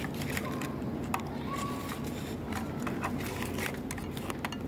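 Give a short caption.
Screwdriver clicking and scraping on the terminal screws of an electric water heater's thermostat as the supply wires are fastened, many small ticks over steady background noise.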